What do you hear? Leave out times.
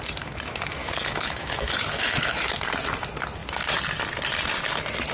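Clear plastic wrapper of a small toy prize crinkling as it is worked open by hand.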